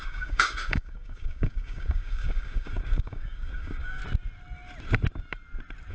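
A bike-mounted camera on a BMX racer. About half a second in there is a loud sudden clatter as the start gate drops. After that the bike rolls fast down the start ramp and over the dirt track, with wind noise on the microphone and repeated knocks and rattles from the bike over the bumps.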